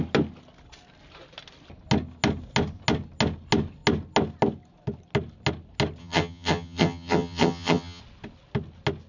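Hammer driving small nails through a thin wooden strip into a boat's gunwale in sharp, steady blows, about three a second. After the first few blows there is a pause of about a second and a half, then the hammering runs on evenly.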